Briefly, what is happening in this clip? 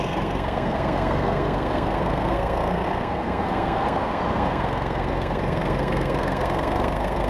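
Go-kart engine heard from on board, running hard with its pitch repeatedly rising and falling as the throttle is opened and lifted around the track.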